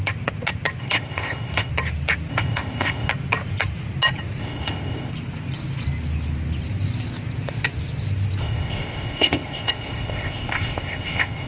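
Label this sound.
spoon and bowl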